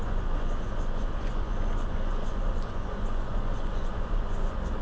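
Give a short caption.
Mercedes-Benz Citaro C2 city bus's OM936 inline-six diesel engine idling steadily while the bus stands at a stop, with a constant low hum.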